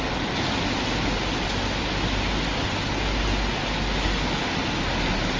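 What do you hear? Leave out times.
Steady, even rush of water noise that holds unchanged throughout.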